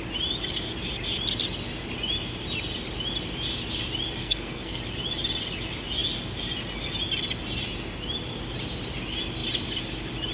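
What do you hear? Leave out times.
Many small birds chirping continuously in a dense chorus of short, high calls.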